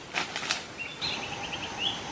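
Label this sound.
footsteps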